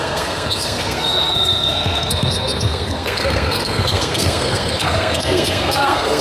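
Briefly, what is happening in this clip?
Basketball game in a large echoing gym: a ball bouncing on the hardwood court among indistinct voices of players and spectators.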